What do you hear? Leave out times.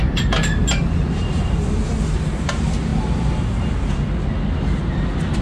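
Light metallic clinks of hand tools against the motorcycle's engine casing as the oil strainer is worked loose.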